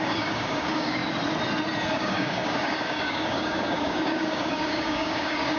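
Double-stack intermodal freight cars rolling past on steel wheels and rail: a loud, steady rolling noise with an even tone running through it.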